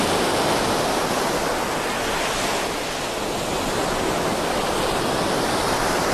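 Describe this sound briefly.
Rough surf breaking and washing up a sandy beach in strong wind, swelling and easing in several surges, over a steady low rumble of wind on the microphone.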